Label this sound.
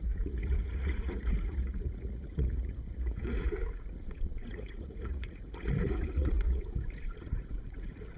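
handling noise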